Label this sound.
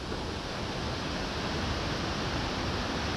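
waterfall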